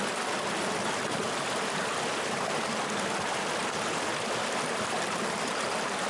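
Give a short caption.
Shallow river running over and between boulders: a steady rush of water.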